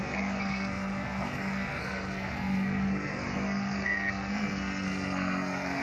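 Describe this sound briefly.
Volkswagen Golf hatchback spinning doughnuts: the engine is held at high, steady revs under continuous tyre screech.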